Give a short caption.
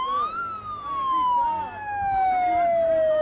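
Handheld megaphone's siren setting wailing loudly, its pitch sweeping slowly up and down.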